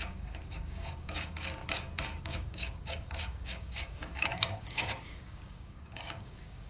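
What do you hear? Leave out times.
Small metal clicks and clinks as a steel nut is run down a threaded rod clamped in a vise and a wrench is handled.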